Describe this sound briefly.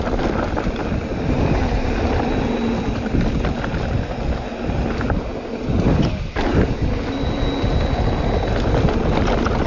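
Electric mountain bike ridden along a dirt trail, heard from a chest-mounted action camera: a continuous rush of wind and tyre rumble with scattered clicks and knocks from the bike.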